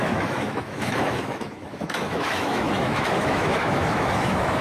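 Brick building under construction collapsing: masonry and concrete crashing down in a loud, continuous rumble that starts abruptly and swells again about two seconds in. Onlookers blame the collapse on two weak front pillars.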